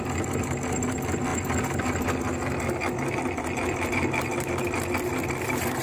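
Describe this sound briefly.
Eggs and a plastic bag being handled: crinkling plastic with scattered knocks and clicks as eggs are set into a glass bowl.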